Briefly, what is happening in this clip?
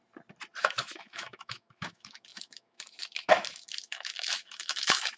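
An Inception football trading card box and pack being torn open, the wrapper crinkling and crackling in two runs of rips and rustles, with the cards handled between them.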